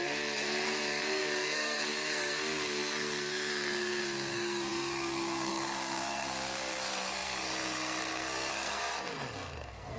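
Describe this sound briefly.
Modified four-wheel-drive pickup truck's engine at full throttle pulling a weight-transfer sled.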